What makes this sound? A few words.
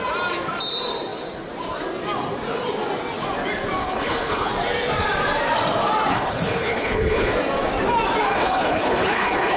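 basketball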